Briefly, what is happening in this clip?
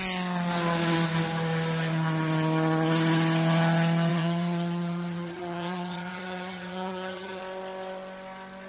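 Rally car engine running at high revs as the car drives past.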